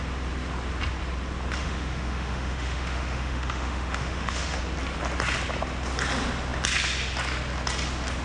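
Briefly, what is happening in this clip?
Roller hockey play on a sport-court floor: scattered sharp clicks and knocks of sticks and pucks over a steady low hum.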